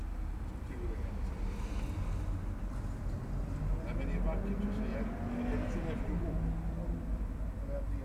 Sollefteå, Sverige - Recycling paper and plastics
On the World Listening Day of 2012 - 18th july 2012. From a soundwalk in Sollefteå, Sweden. Recycling paper and plastics, a short discussion on recycling takes place around the containers. Recorded at the car parking place, recycling area of Coop Konsum shop in Sollefteå. WLD
18 July 2012, 19:35